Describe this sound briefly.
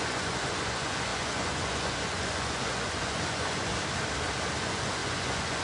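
Steady rush of flowing water, an even unbroken noise with no distinct splashes or events.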